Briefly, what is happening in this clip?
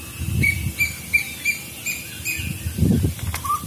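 Birds chirping in quick repeated notes over a steady outdoor background hiss.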